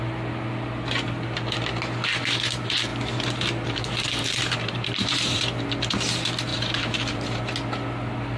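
A knife blade slicing through a sheet of paper: crisp crackling and rustling in bunches from about one to seven seconds in, over a steady low hum.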